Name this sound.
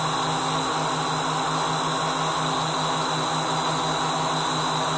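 drone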